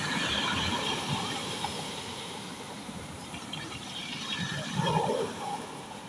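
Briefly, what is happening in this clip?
Small sea waves breaking and washing up over a pebble beach, a steady hiss of surf that swells and ebbs.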